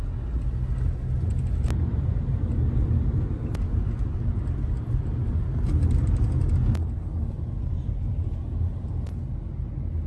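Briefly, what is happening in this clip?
Inside a moving car: a steady low rumble of engine and tyre noise, with a few faint ticks.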